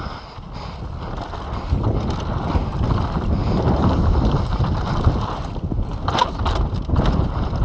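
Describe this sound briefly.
Mountain bike ridden fast down a dirt singletrack trail: wind buffeting the action-camera microphone and tyres rumbling over the ground, with frequent clicks and knocks from the bike rattling over bumps.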